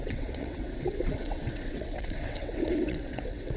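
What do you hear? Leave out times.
Muffled underwater sound from a submerged camera: a steady low rumble and gurgle of water moving around it, with a few faint clicks.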